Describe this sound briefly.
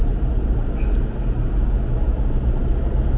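Car being driven: a steady, low rumble of engine and road noise.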